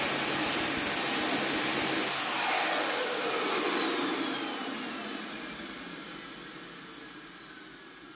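AMT Pegasus model jet turbine running with a high whine, then spooling down from about two seconds in. Its pitch falls steadily and the noise fades as the turbine winds down.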